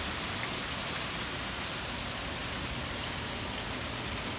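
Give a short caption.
Torrential rain pouring down steadily in a severe thunderstorm, a constant hiss of rain hitting the ground and pavement.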